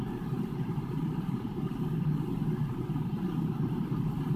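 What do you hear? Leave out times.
Refrigerator-freezer running, its fan and compressor making a steady hum heard from inside the freezer compartment.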